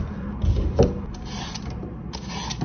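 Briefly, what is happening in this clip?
Kitchen cooking sounds: clicks and knocks of dishes and utensils, a julienne peeler scraping strips off a carrot, and vegetables stir-frying in a pan under a wooden spoon.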